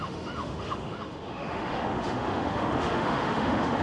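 A bird gives about five short honking calls in quick succession. Then road traffic noise swells steadily as a car approaches on the road.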